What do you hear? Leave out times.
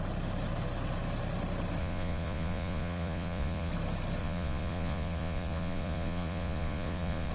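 Deutz-Fahr Agromaxx 4050E tractor engine running steadily under load while it drives a round straw baler, the baler's rollers and chains adding a continuous mechanical clatter over the engine hum.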